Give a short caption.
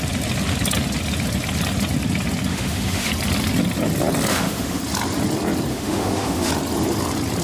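A pack of V-twin cruiser motorcycles running together in a steady low rumble.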